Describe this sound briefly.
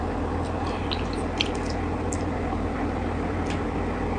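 A person chewing steamed tilapia eaten by hand, with scattered small mouth clicks and smacks over a steady low hum and hiss.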